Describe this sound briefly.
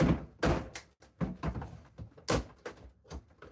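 Hard knocks and thuds from a microwave oven's door and parts being handled and banged on a workbench while being stripped by hand: about six sharp impacts.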